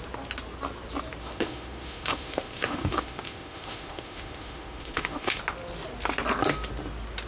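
Plastic squeeze bottles of sauce squirting and sputtering into a small glass bowl, with scattered sharp clicks and taps that cluster about four and a half to six and a half seconds in. Near the end the bottles are set down on the table.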